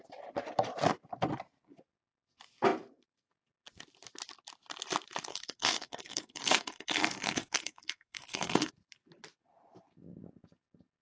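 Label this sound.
card packaging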